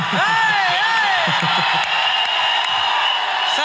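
Large audience cheering and screaming, with loud shouted whoops in the first second or so and a shrill held note rising out of the din in the second half; a man starts speaking just before the end.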